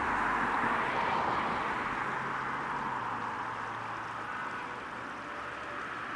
*Quasi-Binaural - best listening with headphones.
On the Ilm bridge of Bad Berka city, the river manifests its distictive baseline textures as Church bell joins in in the 49th second in the left channel. Occassional engines of cars run through the stereo space adding energy and dynamism to the soundscape.
Gear: MikroUsi Pro, my ear lobes and and ZOOM F4 Field Recorder.